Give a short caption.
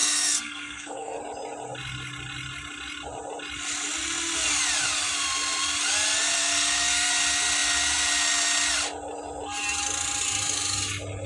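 Huina 1593 RC excavator's small electric motors and gearboxes whirring as the boom, arm and turntable move, the whine rising and falling in pitch, with a couple of short pauses between movements.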